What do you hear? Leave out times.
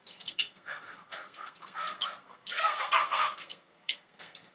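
Chickens clucking in short, irregular calls.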